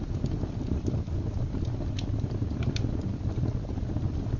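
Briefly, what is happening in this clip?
Wood fire burning in a fireplace: irregular sharp crackles and pops over a steady low rumble.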